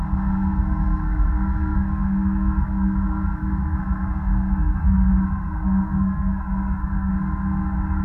mobile tower at the road. contact microphones on the tower's support wires